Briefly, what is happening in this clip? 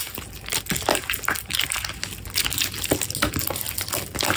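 Thick yellow slime squeezed, stretched and folded by hand, making irregular wet pops and crackles as trapped air bursts.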